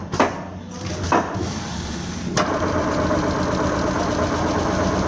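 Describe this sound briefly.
Richpeace automatic pattern sewing machine stitching quilted leather.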